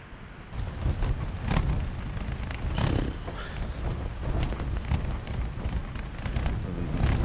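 Strong wind gusts buffeting a Luxe Hexpeak V4A tent, heard from inside: a deep rumble with the tent fabric flapping and rattling. The gusts pick up about half a second in.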